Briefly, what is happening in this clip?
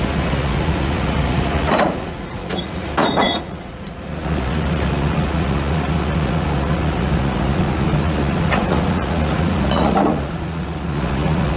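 Chevrolet C7500 truck's 7.0L gas V8 running at a steady idle.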